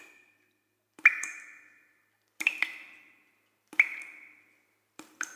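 A small spoon clinking against a glass bowl: about seven sharp taps, some in quick pairs, each ringing briefly.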